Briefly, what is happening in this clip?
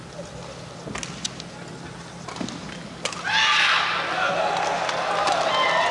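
Arena crowd noise in a large indoor hall.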